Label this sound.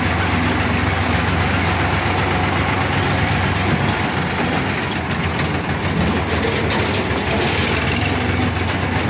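tractor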